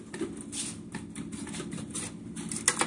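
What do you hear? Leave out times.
Plastic wiring-harness connectors being unplugged by hand from a car's ECU: irregular small clicks and rattles.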